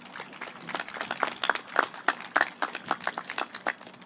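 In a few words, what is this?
clapping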